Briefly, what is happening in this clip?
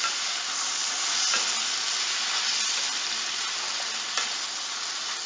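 Udon noodles and shredded cabbage sizzling as they are stir-fried in an enameled cast-iron pan.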